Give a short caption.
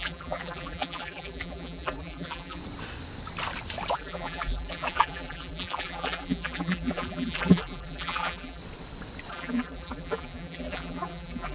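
Hands sloshing and splashing in shallow muddy water while groping in the mud for fish: irregular small splashes, a few louder than the rest, over a steady high-pitched tone.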